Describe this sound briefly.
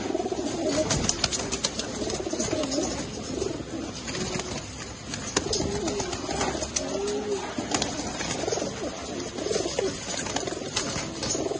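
Several Mookee pigeons cooing together, their low coos overlapping without pause, with a few brief sharp clicks among them.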